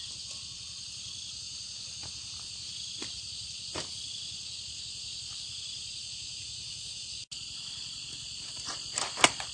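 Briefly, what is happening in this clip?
Steady high-pitched chorus of insects, with scattered sharp clicks and light knocks of metal tent-pole sections being slotted together.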